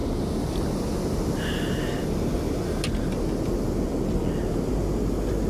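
Steady low rumble of a fishing boat's outboard motor running while trolling, mixed with wind buffeting the microphone. A brief high-pitched chirp sounds about one and a half seconds in.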